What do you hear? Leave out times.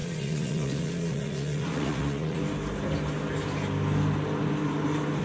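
Front-loading washing machine tumbling wet laundry in water, with the drum motor humming steadily and water sloshing.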